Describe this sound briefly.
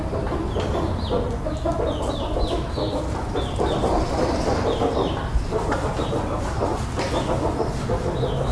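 Chicks peeping in many short high chirps, with lower calls from a hen.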